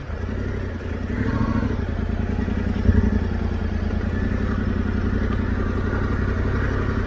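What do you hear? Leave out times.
Yamaha Ténéré 700's parallel-twin engine running at a steady, low pace.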